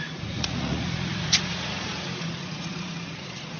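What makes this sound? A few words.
car engine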